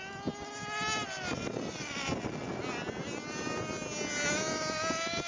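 Nitro glow engine of a radio-controlled buggy running at high revs with a high whine; the pitch falls as the throttle eases about a second in, then climbs steadily again over the last few seconds.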